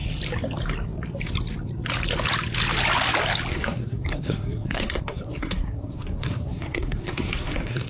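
Water trickling and dripping off a nylon gill net as it is pulled hand over hand out of the river into a small boat, with small splashes and ticks of the net; the water runs louder for a moment about two and a half seconds in.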